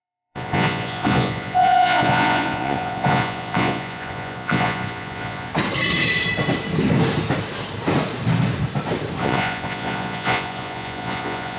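Passenger train rolling slowly, its wheels knocking irregularly over rail joints and points. A train horn sounds for about a second, about two seconds in, and a short high wheel squeal comes around six seconds in.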